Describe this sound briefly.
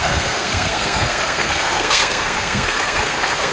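Stream water pouring and splashing steadily into a plastic tub of live crayfish.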